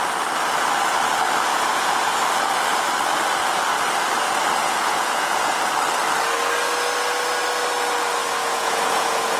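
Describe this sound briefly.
Harbor Freight Portland electric chainsaw running at full speed as it cuts through a pecan limb, a steady motor whine.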